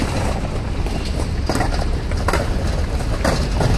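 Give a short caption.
Outdoor city ambience: a steady low rumble.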